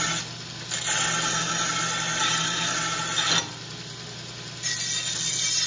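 A G1015 knife-blade belt sander/buffer runs with a steady motor hum while a flat steel bar is ground against its belt. There are three grinding passes: a short one at the start, a long one of about two and a half seconds, and a shorter one near the end. Between them only the motor hum is heard.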